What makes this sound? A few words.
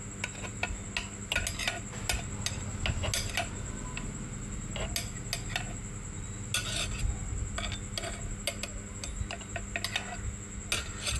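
cutlery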